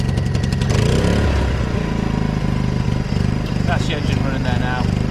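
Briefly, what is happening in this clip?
Honda EU20i inverter generator's small single-cylinder four-stroke engine pull-started on choke, catching at once and running on its test run after an oil, spark plug and air filter service.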